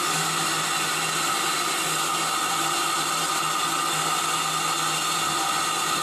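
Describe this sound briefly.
Steady, continuous hiss of steam escaping from a standing BR Standard 9F steam locomotive, No. 92212, blowing off steam.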